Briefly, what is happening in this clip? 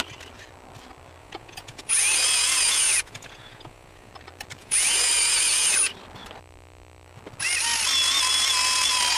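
Small high-speed drill spindle on a lathe toolpost drilling radial holes in a metal part.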